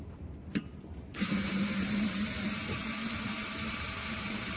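Mini cordless screwdriver with a socket bit running steadily for about four seconds, spinning a nut off a bolt, after two light clicks as the socket goes onto the nut. The motor stops abruptly at the end.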